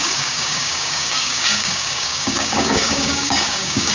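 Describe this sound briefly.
Onions, green chillies and masala frying in oil in an aluminium kadai, sizzling steadily as they are stirred with a metal ladle. Now and then sharp clicks and scrapes come from the utensil striking the pan.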